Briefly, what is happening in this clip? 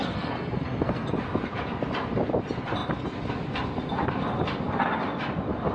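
Heavy steel anchor chain rattling and clanking without a break as it is heaved in, its links dragging and knocking over the steel deck in a dense run of metallic clinks.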